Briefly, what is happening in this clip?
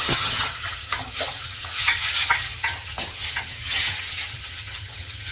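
A knife knocks about fifteen times on a wooden cutting board.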